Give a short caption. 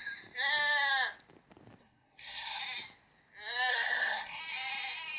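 Goats bleating again and again.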